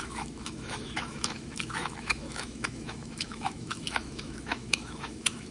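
A person chewing food close to the microphone: irregular wet mouth clicks and small crunches, a few each second.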